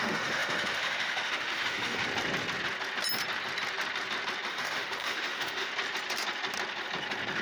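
Shifeng SF350L tractor's diesel engine running under way, heard from the operator's seat, with a steady mechanical clatter. Two sharp clicks come partway through.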